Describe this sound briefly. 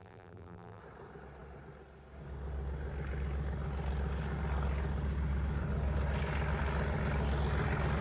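A pair of Class 37 diesel locomotives with English Electric V12 engines working hard as they pull away, growing steadily louder as they approach.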